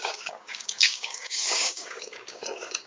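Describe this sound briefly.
Close-miked slurping and chewing of black bean noodles (jjajangmyeon).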